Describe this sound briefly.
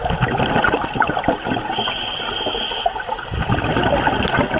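A scuba diver breathing through a regulator, heard underwater through the camera housing.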